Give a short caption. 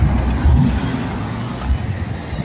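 Road traffic outdoors: a low, uneven rumble of passing cars.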